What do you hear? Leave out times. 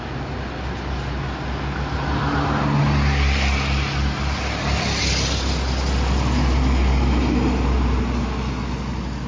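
Highway traffic passing close by: heavy trucks and motorcycles, their engines rising and fading as each vehicle goes past.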